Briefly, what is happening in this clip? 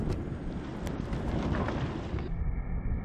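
RAM 1500 TRX's supercharged 6.2-litre V8 accelerating hard.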